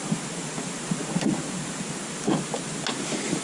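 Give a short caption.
Handling noise: a few scattered clicks and knocks, two sharper than the rest, as hands work parts inside the opening of the van's dash.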